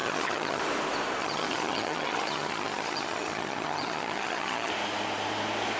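Diesel engine of a coach bus pulling uphill and fading as it moves away, over a steady road rumble; another engine's low hum grows louder in the second half. Faint short high chirps repeat about every half second.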